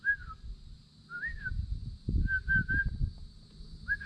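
A songbird singing four short whistled phrases, each rising and falling slightly or made of a few quick repeated notes, about a second apart. Low rumbling thumps sound underneath, loudest around the middle and near the end.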